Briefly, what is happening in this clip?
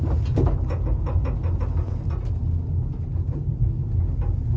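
Old 1977 Zremb passenger elevator car travelling upward.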